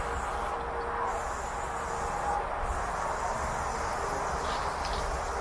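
Steady low rumble with a faint steady hum: background noise around a freight train in a rail yard, with no clear single event.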